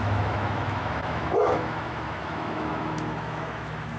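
A dog barks once, sharply, about one and a half seconds in, over steady low room noise.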